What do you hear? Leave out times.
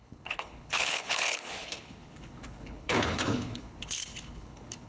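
Cordless impact driver run in several short bursts, driving bolts home on a motorcycle landing-gear mounting bracket.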